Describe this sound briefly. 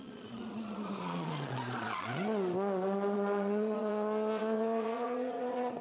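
Honda Civic FN2 rally car's four-cylinder engine taking a hairpin. The revs fall as it slows for the bend.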